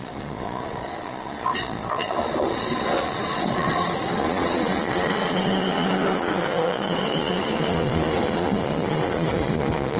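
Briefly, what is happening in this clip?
Electric multiple-unit trains running through a station: wheels clicking over rail joints and points early on, a continuous rumble of wheels on rail with thin wheel squeal on the curved track, and a steady electric motor whine.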